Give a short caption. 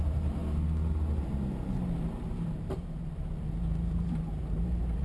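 Jeep engine running under load as it drives over rough ground, its pitch rising and falling repeatedly with the throttle.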